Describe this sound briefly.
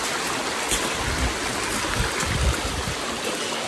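Mountain creek running over rocks, a steady rushing of water, with a few short low thumps.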